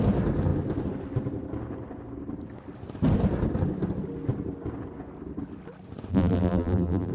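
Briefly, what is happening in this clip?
Thunderstorm.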